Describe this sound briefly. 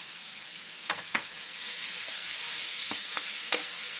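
Squash, bitter melon and okra sizzling steadily in hot oil in a pan while a metal ladle stirs them.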